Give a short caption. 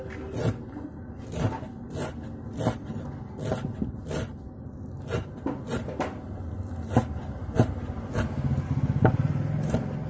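A kitchen knife chopping spring onions and celery leaves on a wooden cutting board.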